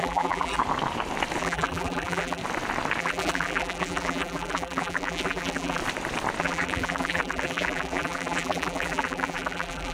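Dense crackling patter of water with a steady hiss beneath, starting suddenly; the crackles thin out near the end and leave a smoother hiss.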